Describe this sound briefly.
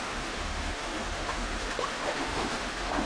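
Small waterfall pouring down a rock face into a shallow rock pool: a steady, even rush of falling and running water.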